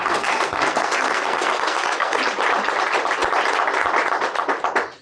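Audience applauding, a dense steady clapping that dies away about four and a half seconds in.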